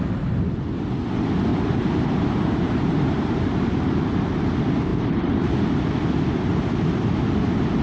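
Ocean surf breaking on a sandy beach, a steady deep rush, with wind buffeting the microphone.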